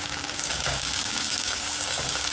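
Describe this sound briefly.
Chopped onions and cubed potatoes frying in hot oil in a karai: a steady crackling sizzle that grows somewhat louder in the latter part.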